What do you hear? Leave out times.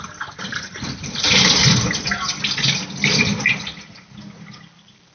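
Water running from a kitchen tap into a stainless steel sink as glasses and a cup are rinsed under the stream, the splashing coming and going in three spells with short lulls between.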